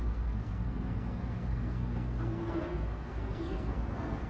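Motorcycle engine idling steadily, with people talking in the background.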